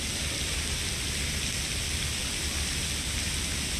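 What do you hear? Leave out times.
Steady outdoor ambience: an even hiss over a constant low rumble, with no distinct events.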